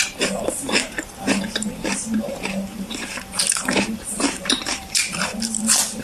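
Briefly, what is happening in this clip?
Biting and chewing raw red bell pepper: a run of irregular, crisp crunches.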